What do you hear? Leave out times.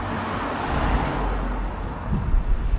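Wind buffeting the microphone on a moving bicycle.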